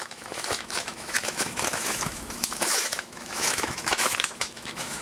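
A package's wrapping being torn open and crumpled by hand: a dense, irregular run of crackles and rustles.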